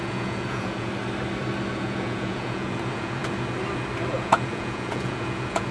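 Steady hum of fans and electrical equipment in the cockpit of a parked Lockheed L-188 Electra, with a few fixed tones in it. Two sharp clicks cut in, a loud one about four seconds in and a softer one about a second later.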